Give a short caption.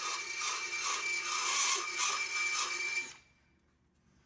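Cordless drill spinning a carbide bit to enlarge the holes in a steel steering-box support plate held in a vise.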